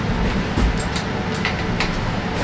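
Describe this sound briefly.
A few light metallic clicks and taps as steel pushrods are fitted into a Fiat 500 engine's cylinder head, over a steady low hum.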